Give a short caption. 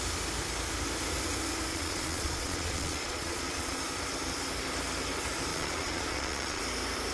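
Engine of a portable bandsaw sawmill running steadily as its band blade saws lengthwise through a box elder log.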